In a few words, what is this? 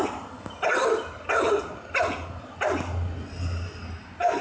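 dog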